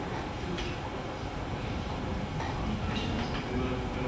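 Steady low rumble of room noise in a large hall, with faint murmuring voices and a few soft knocks.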